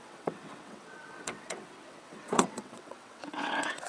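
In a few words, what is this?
socket wrench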